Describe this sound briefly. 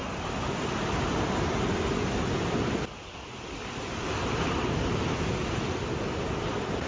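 Ocean surf washing up a sandy beach, a steady rushing that swells and ebbs as waves come in.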